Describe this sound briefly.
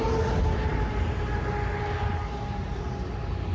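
Road traffic passing on a multi-lane road, with a low rumble of wind on the microphone.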